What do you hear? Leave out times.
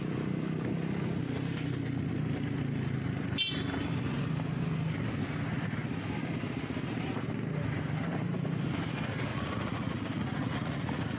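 Motorcycle engine running steadily at low speed in city traffic.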